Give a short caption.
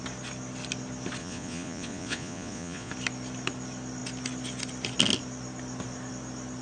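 Light clicks and taps of a fork and plastic utensil against a plastic container while food is portioned, scattered irregularly with a few louder ones. Behind them run a steady high-pitched whine and a low electrical hum.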